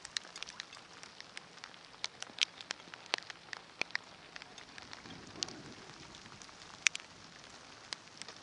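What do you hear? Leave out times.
Rain shower falling on open water.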